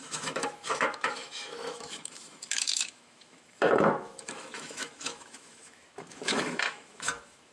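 Hands working an RV furnace's control board loose from its metal housing: irregular rubbing, scraping and clicking of the circuit board, its wires and sheet metal. There are a few louder short scrapes, one about halfway through and another near the end.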